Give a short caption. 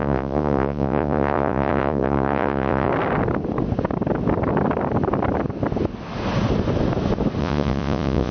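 Steady wind buffeting the microphone, mixed with the rush of floodwater surging through a breach in a road embankment.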